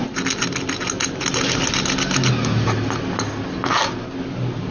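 Small metal parts clinking and tapping, with one sharper knock and a brief ring about four seconds in, over a faint steady hum.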